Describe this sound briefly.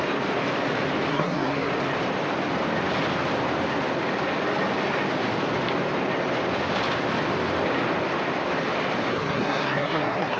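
Areca nut processing machine running steadily and loudly, with faint scattered ticks over a continuous mechanical din.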